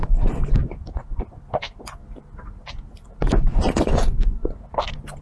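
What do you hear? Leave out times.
Close-miked mouth sounds of someone eating soft cream-covered sponge cake: wet smacking and chewing in four bursts with short quiet gaps between.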